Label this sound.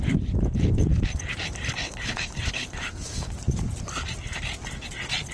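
dog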